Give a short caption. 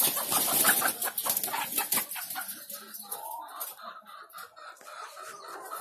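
Many caged laying hens clucking together.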